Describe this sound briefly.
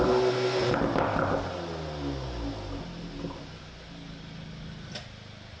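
VW Golf 7.5 R's turbocharged 2.0-litre four-cylinder being revved while stationary through a 3.5-inch (89 mm) stainless straight-pipe exhaust fitted behind the petrol particulate filter.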